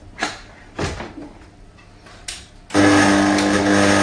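A few knocks as the whisk attachment is fitted onto a stand mixer, then about three seconds in the mixer's motor switches on with a steady hum, starting to beat the eggs.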